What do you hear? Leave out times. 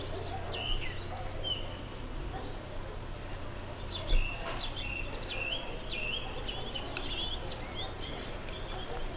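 Many small birds chirping and calling together, lots of short, high notes overlapping throughout, over a steady low hum.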